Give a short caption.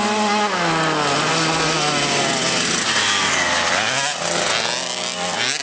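Engines of small youth motocross bikes, 65cc and automatic-class machines, revving as they race, the pitch rising and falling again and again with the throttle.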